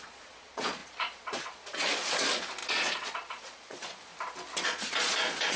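Knocks and metallic clanking from a steel Pittsburgh engine stand on casters being handled and rolled across a board floor. Scattered knocks at first, then a busier run of clatter from about one and a half seconds in.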